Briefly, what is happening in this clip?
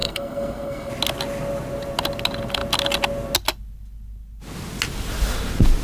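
Computer keyboard typing.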